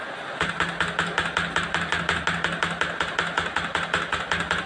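Typing on a Dell laptop keyboard: a fast, even run of key clicks, about eight a second, starting about half a second in. A steady low hum runs underneath.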